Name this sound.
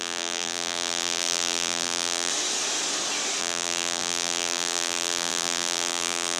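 steam locomotive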